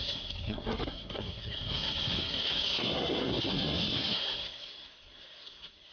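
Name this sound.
snow carving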